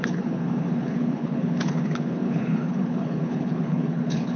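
Steady low hum of workshop ventilation. A few light metallic clicks sound over it as a hand rivet squeezer is handled and set on aluminium sheet, with a small cluster of clicks near the end.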